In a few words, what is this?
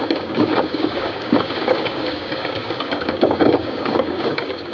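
wind and water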